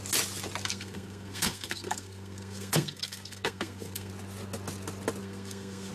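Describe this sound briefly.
A woven wicker lampshade being smashed against wooden boards.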